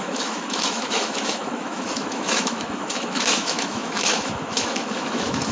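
Clear plastic garment packet crinkling in several short, sharp bursts as the clothes are pulled out of it, the loudest about four seconds in, over a steady low hum.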